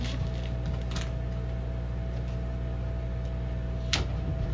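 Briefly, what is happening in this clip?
Hands putting a sticker onto a wooden wall panel: scattered short rustles and light taps.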